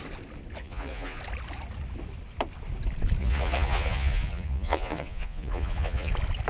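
A hooked golden dorado splashing and thrashing at the water's surface, then wind buffeting the microphone as a low rumble that grows louder about three seconds in, with scattered light clicks.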